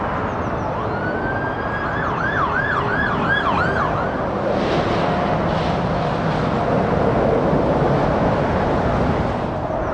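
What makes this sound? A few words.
road traffic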